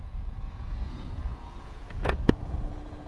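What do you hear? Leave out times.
Classic Vespa scooter's two-stroke engine pulling away under way, over low rumble.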